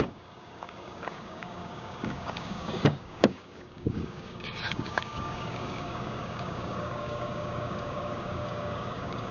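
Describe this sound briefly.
Handling noises inside a parked car: a few sharp knocks and clicks.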